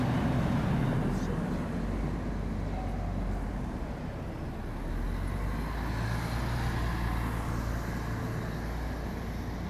St. Gallen (CH), bus traffic
market place, bus station.
recorded june 27th, 2008, around 10 p. m.
project: "hasenbrot - a private sound diary"
Saint Gallen, Switzerland